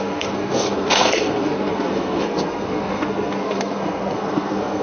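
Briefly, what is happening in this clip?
A person eating fuchka (pani puri).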